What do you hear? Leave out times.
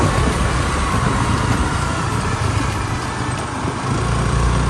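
Small single-cylinder scooter engine running while riding, with wind rushing over the microphone.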